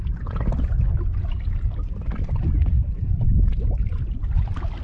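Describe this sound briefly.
Wind buffeting the microphone and water slapping the hull of a bass boat, with a rough, gusty rumble.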